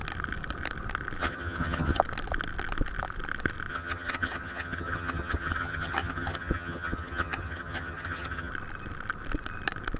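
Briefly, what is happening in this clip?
Rain falling during a ride on the road, with many sharp drops ticking close by over a steady hum and road noise.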